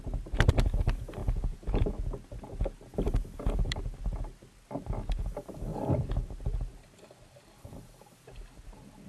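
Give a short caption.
Kayak paddle strokes.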